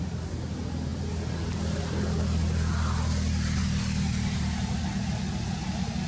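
A low, steady engine rumble, like a vehicle idling, that swells a little in the middle, with a faint steady high drone above it.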